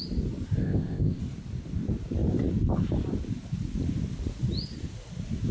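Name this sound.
wind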